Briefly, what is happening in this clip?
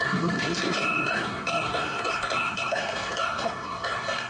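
Cowbells on cattle ringing and clanking steadily as the animals move, with several louder clanks along the way.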